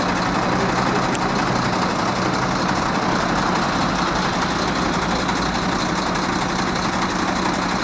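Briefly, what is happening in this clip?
Road traffic noise on a main road, with vehicle engines running.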